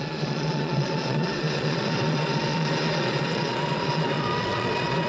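Steady electric hum of a mini-submarine's motors and onboard equipment, with a few constant whining tones over a low drone.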